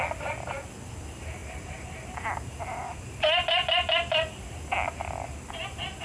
青蛙ㄚ 婆的家, Puli Township - Frog chirping
Frog calls, Small ecological pool
Zoom H2n MS+XY
Puli Township, 桃米巷11-3號, 3 September 2015